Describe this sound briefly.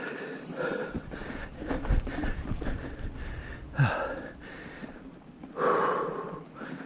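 A mountain biker breathing hard in short, repeated breaths while riding.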